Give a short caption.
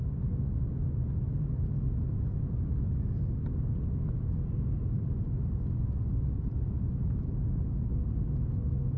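Steady low cabin rumble of an Airbus A330-200's engines and rushing airflow during the descent on final approach, heard inside the passenger cabin at a window over the wing.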